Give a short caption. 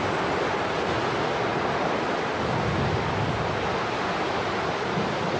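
Steady rushing of earth and rock pouring down a collapsing cliff face in a landslide, easing a little as it goes on.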